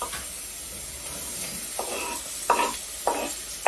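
A metal spoon stirs grated carrot and onion frying in a metal pot. From a little under two seconds in, it scrapes and clinks against the pot about twice a second, each stroke with a short ringing note, over a faint sizzle.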